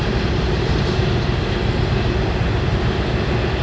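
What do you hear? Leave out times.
Training ship's engines running as it comes slowly into harbour to berth: a steady drone and hum, with wind rumbling on the microphone.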